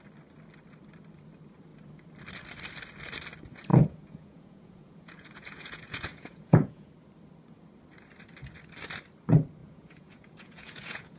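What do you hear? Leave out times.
Feather wand cat toy rustling and crinkling in repeated bursts as it is swished through the air. Several bursts end in a sharp thump as a cat lands on the wooden floor after a jump, about five thumps in all.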